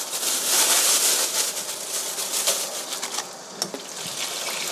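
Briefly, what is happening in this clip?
Plastic food packaging and a disposable plastic glove crinkling and rustling with many small clicks as raw chicken thigh meat is unwrapped and handled.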